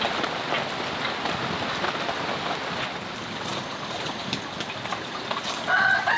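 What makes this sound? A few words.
rooster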